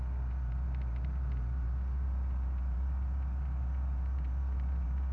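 Heavy equipment's engine running steadily while the machine drives along, heard from the operator's seat as a constant low drone.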